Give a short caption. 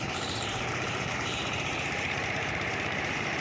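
Kuliglig hand tractor's single-cylinder diesel engine running steadily as the machine drives along.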